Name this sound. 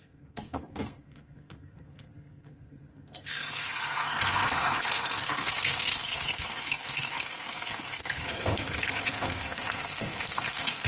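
frying egg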